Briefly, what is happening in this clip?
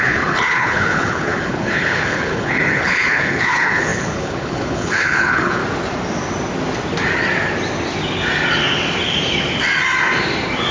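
Crows cawing in repeated bouts of several harsh calls each.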